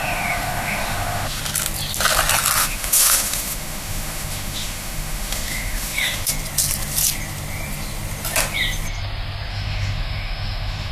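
Small birds chirping on and off in the background over a steady low hum, with rustling and a few sharp clicks as the plate and baking paper are handled.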